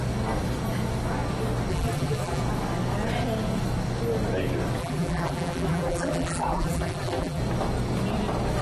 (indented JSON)
{
  "title": "neoscenes: Thai restaurant for lunch",
  "date": "2011-08-08 12:55:00",
  "latitude": "34.54",
  "longitude": "-112.47",
  "altitude": "1625",
  "timezone": "America/Phoenix"
}